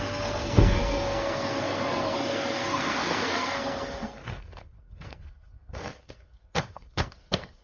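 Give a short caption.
Canister vacuum cleaner running steadily with a constant hum, with a couple of knocks.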